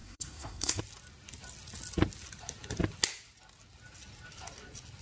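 A handful of sharp clicks and small crackles of small side cutters snipping and breaking apart a nixie tube's internal wires, mesh anode and insulators.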